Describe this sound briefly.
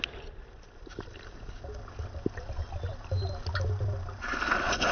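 Muffled underwater sound around the hull.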